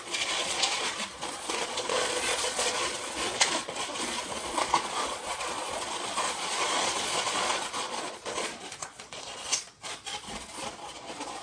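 Inflated latex twisting balloons rubbing against each other and against the hands as they are twisted and worked together, with a few sharp ticks along the way.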